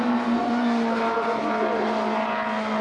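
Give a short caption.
Škoda Favorit 1300 touring race car's four-cylinder engine running hard on track, with other cars' engines in the mix.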